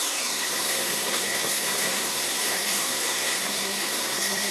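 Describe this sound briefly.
Stationary belt-driven thickness planer planing a rough-sawn birch board: a steady machine whine with the noise of the cutterhead in the wood.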